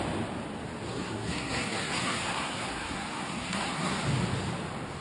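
Ice hockey play: skates scraping and carving the ice, with a sharp knock about three and a half seconds in, like a stick or puck striking.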